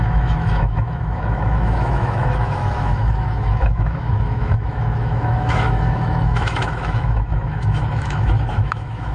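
Heavy truck engine running with a steady low drone, heard from inside the cab, with scattered clattering knocks in the second half.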